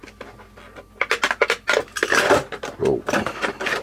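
Rapid clicks and crackles of stiff plastic packaging being handled, starting about a second in, with a brief "oh" near the end.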